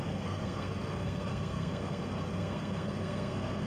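Steady low hum of a Class 172 Turbostar diesel multiple unit heard from inside the passenger saloon, its underfloor diesel engine running evenly.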